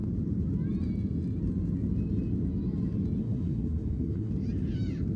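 Steady low rumble of a passenger airliner's engines and cabin noise, with faint voices in the background.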